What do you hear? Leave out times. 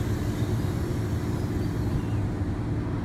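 Inside a Tangara electric train carriage with its new lightweight plug doors shut.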